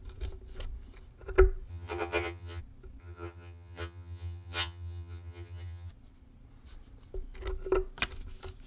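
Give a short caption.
A craft knife scraping and picking inside the cardboard tube of a ground bloom flower firework, digging out black powder in irregular scratches and small clicks.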